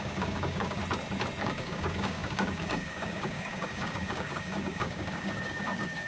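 Eberspacher D9W diesel water heater and its heating circuit running: a steady hum with irregular ticking and crackling throughout. A faint high steady tone joins about a second in.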